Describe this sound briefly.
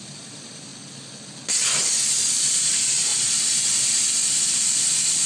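Compressed air hissing through an air-bearing spindle rig.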